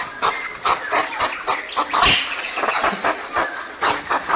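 Hedgehog huffing and snuffling: a quick, irregular run of short, noisy puffs and clicks, several a second.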